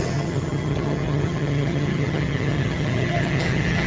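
Sydney Trains H set (OSCAR) electric train standing at the platform, its equipment giving a steady low hum. A brief faint rising whine comes about three seconds in.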